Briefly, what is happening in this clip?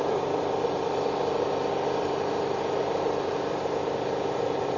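A small motor or engine running steadily with an even hum.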